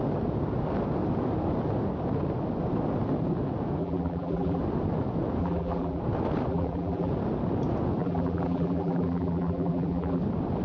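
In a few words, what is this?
wind noise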